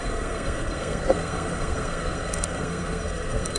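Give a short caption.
Truck engine running steadily, heard from inside the cab while driving.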